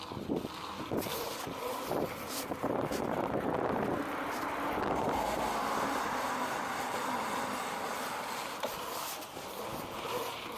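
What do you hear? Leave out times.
A knobby tyre rolls along a concrete sidewalk over a steady background rush. Irregular knocks and rattles sound as it crosses cracks and slab joints.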